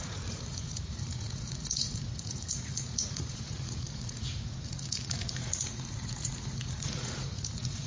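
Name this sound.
water tap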